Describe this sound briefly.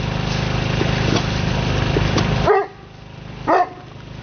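Newfoundland dog barking excitedly.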